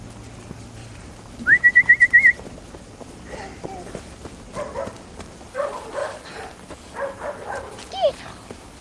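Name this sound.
whistling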